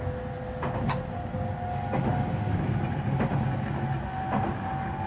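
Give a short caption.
JR East E353 series electric train running, heard from inside a motor car: the IGBT-VVVF inverter and traction motors give a whine that slowly rises in pitch as the train picks up speed, over a steady rumble of wheels on rail, with a few sharp clicks.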